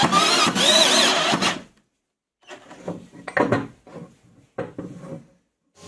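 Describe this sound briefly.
Power tools working wood in several separate stretches, each stopping suddenly with silence between them. The last and longest stretch is a steady machine run with a wavering hum.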